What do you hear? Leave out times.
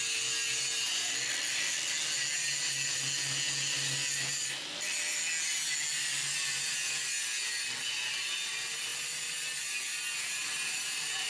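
Handheld electric angle grinder with an abrasive disc grinding a steel pipe support: a steady, harsh hiss of disc on metal over the motor's whine.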